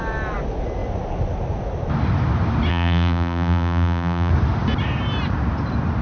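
Animal calls: three runs of short, rapidly repeated notes, the first lower-pitched than the later two, over a steady low outdoor rumble.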